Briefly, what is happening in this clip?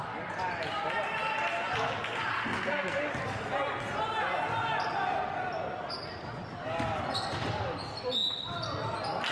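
Basketball dribbled and bouncing on a hardwood gym floor, with the overlapping shouts and chatter of players and spectators echoing in a large gym.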